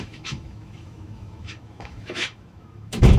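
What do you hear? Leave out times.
Rustling and a few light taps as someone walks along a carpeted hallway holding a phone.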